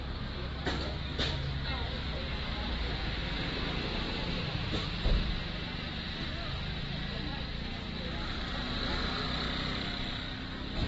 瑞穗村, Rueisuei Township - small Town
small Town, Traffic Sound, Children, Next to the Market
Hualien County, Taiwan